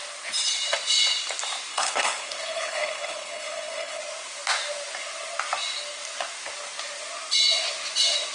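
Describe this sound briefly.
Small clicks, taps and scrapes of fingers handling a laptop's replacement screen panel while fitting its display cable connector.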